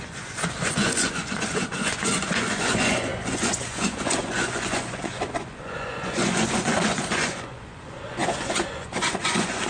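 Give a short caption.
Handling noise from a foil-faced padded wing cover: tape being peeled off and the crinkly foil material rustling and scraping as a sailplane wing is slid out, with irregular clicks and rubs.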